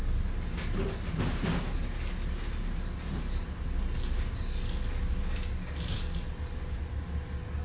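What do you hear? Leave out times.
Bus running along the road: a steady engine and road rumble with a pulsing low throb and scattered short clicks and rattles.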